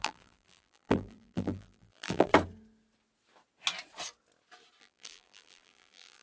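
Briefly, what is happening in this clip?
Hard plastic 3D-printed mold pieces being handled, set down and fitted together.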